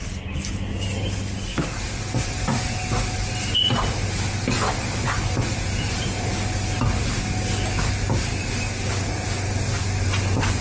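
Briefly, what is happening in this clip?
Wooden spatula stirring and scraping moong dal being roasted in a nonstick frying pan.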